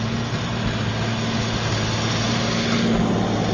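New Holland T7 190 tractor engine running steadily under load while pulling a Horsch disc harrow through stubble, growing slightly louder as the tractor nears.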